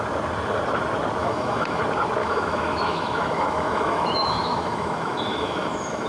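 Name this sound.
birds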